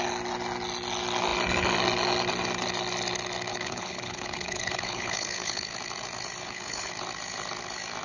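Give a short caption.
Electric angle grinder running steadily with a zirconia flap disc, grinding hard white mineral crust off a zinc boat anode: a continuous motor whine over a rough grinding hiss.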